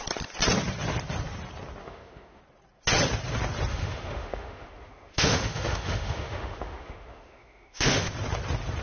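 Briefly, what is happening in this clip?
Fireworks display.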